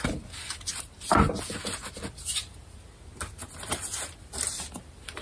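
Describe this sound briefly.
Tarot cards being picked up off a cloth-covered table and handled: short rustles and slides of card stock.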